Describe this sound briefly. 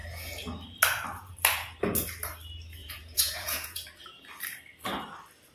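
Close-up eating sounds of two people eating katla fish head by hand.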